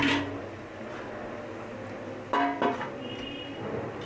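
Two ringing metal clanks of cookware: one right at the start and a louder one about two and a half seconds in, each ringing briefly, over a low steady hiss.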